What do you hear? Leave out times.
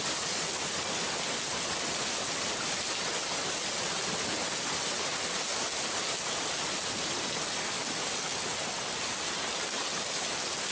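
Heavy rain falling steadily on wet paving: an even hiss of rain with scattered drop ticks.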